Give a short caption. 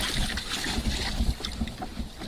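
Water splashing and sloshing in a shallow stream, with many small irregular splashes and low rumbling handling noise, as a scoop net is worked through the water.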